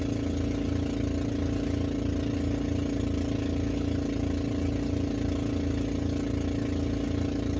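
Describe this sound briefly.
Motorized outrigger boat (bangka) engine running steadily under way, loud and close, with a low pulsing beat.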